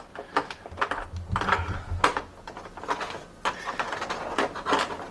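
Irregular clicks and knocks of small hard plastic pieces being handled and pulled out of a moulded plastic packaging tray.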